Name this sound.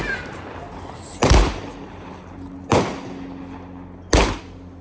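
fireworks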